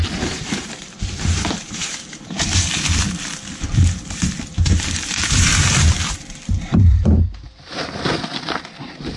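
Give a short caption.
Plastic shipping bag and its plastic wrapping being cut open and handled: irregular crinkling and rustling, with a few sharp crackles and snaps.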